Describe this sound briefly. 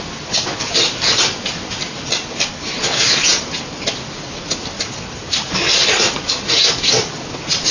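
A man eating roast chicken with his hands: irregular close-up chewing, lip-smacking and gnawing on the meat, a scatter of short wet clicks and smacks.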